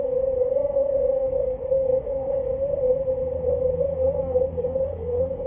Waterharp installation Kaunas, Lithuania
Recorded during the 'Environmental Sound Installation' workshop in Kaunas
13 April